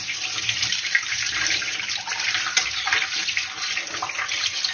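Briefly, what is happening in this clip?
Kitchen tap running into a steel bowl in a stainless-steel sink, the water splashing as a small fish is rinsed and rubbed under the stream.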